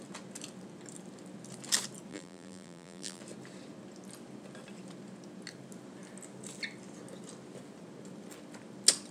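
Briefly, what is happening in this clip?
A person chewing and biting food close to the microphone, with scattered sharp crunchy clicks.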